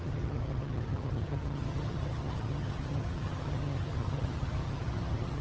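Ocean surf breaking on a rocky lava shore, a continuous rushing wash with no single distinct crash. Wind buffets the microphone with a gusty low rumble.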